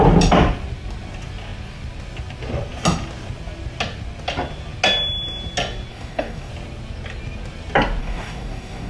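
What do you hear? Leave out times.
Metal tools and engine parts being handled in an engine bay: a scattered series of sharp clinks and knocks.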